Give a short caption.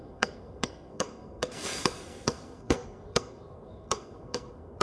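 Hand-tool work sounds in quick succession: sharp single knocks and taps, a push broom sweeping concrete, and a shovel scraping into gravelly soil.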